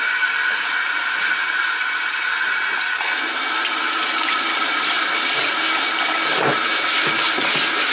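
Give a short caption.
Faucet water running into a utility sink and splashing off a wooden cutting board as it is scrubbed.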